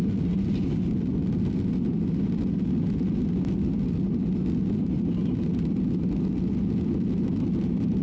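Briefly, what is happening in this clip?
Engines of a Ryanair Boeing 737 at takeoff thrust, heard from inside the cabin.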